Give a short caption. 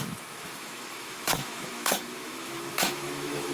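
A pneumatic brad nailer firing into pine boards.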